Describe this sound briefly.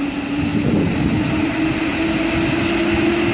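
PKP EU07 electric locomotive hauling a passenger train into the platform, a steady whine over a rumble that grows louder as it approaches.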